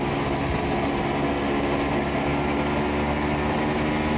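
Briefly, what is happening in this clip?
Aprilia RS125's single-cylinder two-stroke engine running at a steady cruise under a rush of wind noise.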